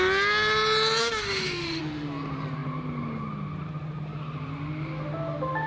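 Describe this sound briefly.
Ford SuperVan 4's electric motors whining under power, with tyre squeal as the van slides on the tarmac.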